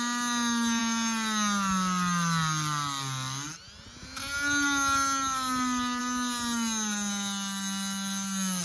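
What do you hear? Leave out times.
Handheld rotary tool with a small cut-off wheel grinding into thin knife-blade steel.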